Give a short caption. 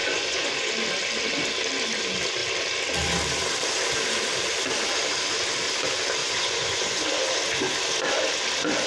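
Hot cooking oil sizzling steadily in a stainless steel pot.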